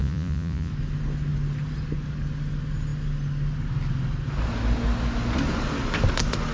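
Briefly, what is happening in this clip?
Off-road vehicles, Jeeps and a Toyota 4Runner, crawling one after another over a rocky trail in low gear.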